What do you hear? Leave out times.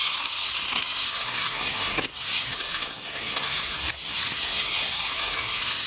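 Small electric motor of a homemade radio-controlled toy car, taken from a toy Bigfoot truck, whining loudly as it is driven; the pitch rises and falls again and again as the car speeds up and slows down.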